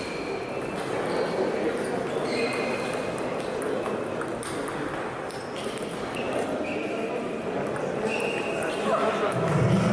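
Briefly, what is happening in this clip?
Table tennis balls clicking off rackets and tables in quick, irregular rallies from several tables at once, over a steady murmur of voices echoing in a large sports hall.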